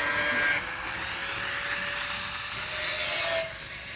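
A power saw running and cutting. It is loud at first, drops back about a second in while the motor keeps running, cuts loudly again for about a second, then eases off and picks up again near the end.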